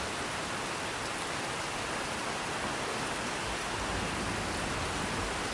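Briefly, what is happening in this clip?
Steady rain falling, an even hiss.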